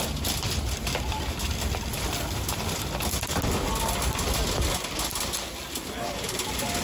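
Shopping cart rolling over a store floor: a steady low rumble from its wheels, with a few clicks and rattles about halfway through, under faint chatter of other shoppers.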